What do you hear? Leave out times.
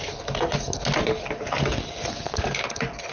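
Metal fuel rail and its injectors being handled and lifted out of the engine, giving scattered light clicks, knocks and rustling of metal and plastic parts.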